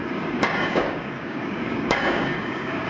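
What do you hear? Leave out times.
Metalworking shop din: a steady clattering noise with frequent irregular metal clanks and knocks, a few of them ringing briefly, as steel scissor blanks are forged and handled.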